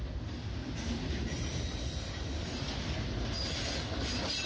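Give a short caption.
Norfolk Southern freight train's double-stack container cars and autorack cars rolling past at close range: a steady low rumble of wheels on rail.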